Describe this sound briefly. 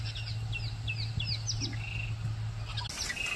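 Birds chirping.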